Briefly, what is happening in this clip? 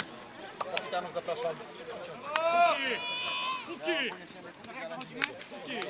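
Footballers slapping and shaking hands as the teams file past each other.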